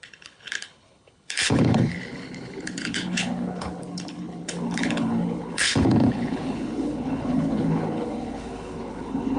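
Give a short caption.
Two metal Beyblade spinning tops launched onto a hard plastic lid.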